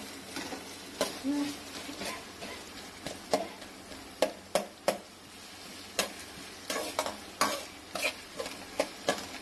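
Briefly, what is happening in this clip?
Sliced onions sizzling in hot oil in a pan, being fried until brown.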